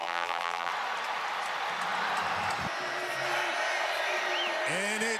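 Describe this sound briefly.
Football stadium crowd noise: many voices cheering and yelling together.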